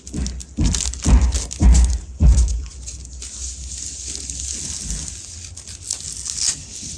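Thin tissue paper tearing and crinkling as gloved fingers work it onto a glue-coated board. A few short, loud bursts with dull thumps come about a half to two and a half seconds in, then quieter rustling and a couple of sharp clicks.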